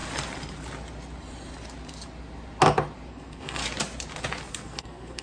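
Butterscotch chips pattering out of a bowl into a plastic vacuum-sealer bag, then one loud clunk a little under three seconds in, and the plastic bag crinkling as it is handled.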